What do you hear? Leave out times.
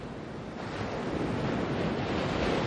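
Ocean surf.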